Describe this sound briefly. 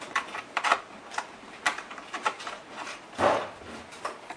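Irregular small clicks, taps and scrapes as a USB cable's plug is felt for and pushed into a port on the back of an iMac.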